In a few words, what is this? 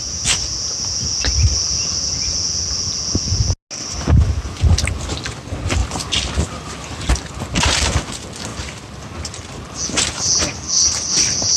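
insects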